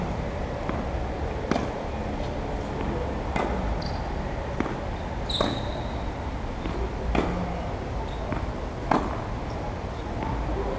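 Tennis ball struck by rackets and bouncing on the court during a rally: a series of sharp, short knocks, roughly one every second, over a steady low background noise.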